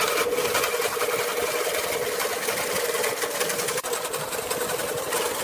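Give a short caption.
Electric wood lathe starting up.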